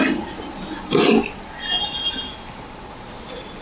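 Cardboard box being opened: two short ripping sounds as its sealing tape and flaps are pulled apart, one at the start and one about a second in.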